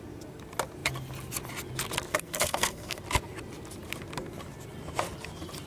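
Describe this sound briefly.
Dry leaves and twigs crackling and rustling at close range.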